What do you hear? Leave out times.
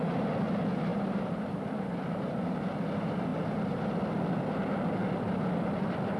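Passenger helicopter's engines and rotor running steadily on the ground, a continuous rumbling rush.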